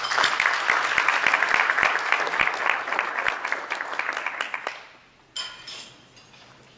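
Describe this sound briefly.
Audience applauding.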